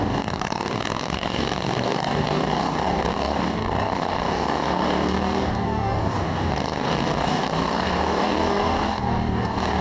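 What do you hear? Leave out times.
Racing ride-on lawn mower engine heard from on board at race pace.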